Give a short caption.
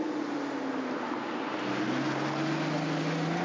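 Supercar engines accelerating hard as the cars pull away one after another.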